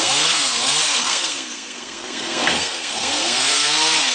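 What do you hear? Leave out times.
Two-stroke gasoline chainsaw cutting branches of a storm-felled tree, its engine pitch rising and falling as it is revved and loaded in the wood. The sound breaks off briefly several times.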